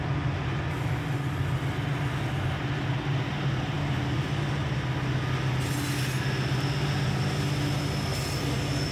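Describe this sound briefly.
HO scale model freight train rolling past, led by diesel locomotives: a steady diesel engine rumble with wheels clicking on the track.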